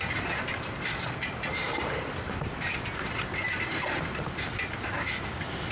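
Irregular light clicks and taps from footsteps and the handling of a handheld camera, over low outdoor background noise.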